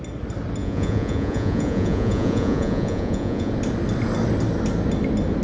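Honda Scoopy's single-cylinder scooter engine idling while stopped, with road traffic rumbling past. A steady fast ticking runs through it, about three ticks a second.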